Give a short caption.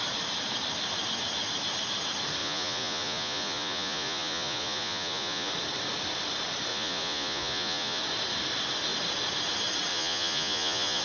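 Chorus of forest insects buzzing steadily, a continuous high-pitched drone with a fast shimmering pulse above it.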